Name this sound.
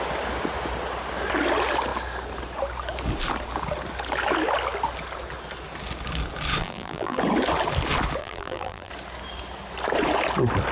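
wading water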